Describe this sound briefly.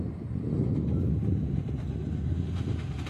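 An MBTA Blue Line 0700-series electric subway train passing beneath a footbridge, its wheels clicking over the rails.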